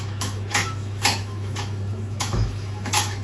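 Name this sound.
clicking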